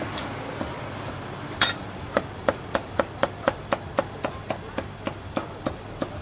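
Meat cleaver chopping through crispy-skinned Cantonese roast pork onto a wooden chopping block. One chop comes about two seconds in, then a quick, even run of about four chops a second.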